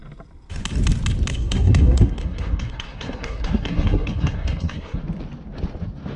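Fast running footsteps crunching over dry grass and leaves, a quick even patter of footfalls that starts about half a second in, with low rumbling on the microphone underneath.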